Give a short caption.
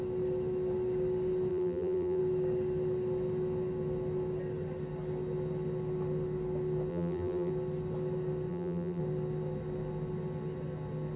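Airbus A320's jet engines heard from inside the cabin as the airliner taxis after landing.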